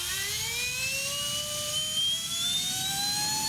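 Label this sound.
ducted fan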